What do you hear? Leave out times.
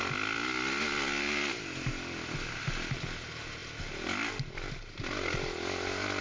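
Honda TRX450ER quad's single-cylinder four-stroke engine revving up and down again and again as it is ridden hard over a rough trail, the throttle chopped briefly several times, with rattles and knocks from the chassis over bumps.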